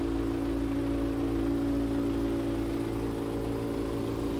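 Large tractor's engine running steadily and loudly at an even pitch.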